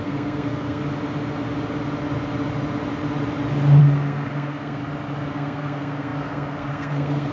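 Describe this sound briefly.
Cryorig CX6 tower CPU cooler's fan running at 100% speed, a steady whir with a low hum, heard with the PC's other fans.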